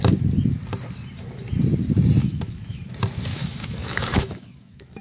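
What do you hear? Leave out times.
A broken toilet seat and its loose hinge pieces being handled on dry pine needles.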